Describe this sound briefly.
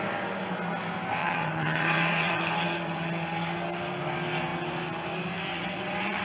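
Hot saloon race car engines running hard around the track: a steady engine drone that drifts a little up and down in pitch.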